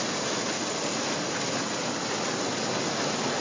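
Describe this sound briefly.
An old corn sheller running steadily while ear corn is fed in on its chain elevator and shelled kernels stream out into a steel wagon, making a loud, even mechanical noise.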